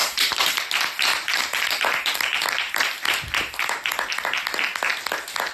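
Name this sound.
applause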